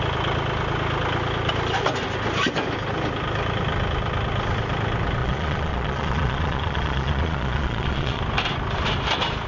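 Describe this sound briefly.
Kubota L2501 compact tractor's 25 hp Kubota diesel engine running steadily as the tractor is driven down off a trailer.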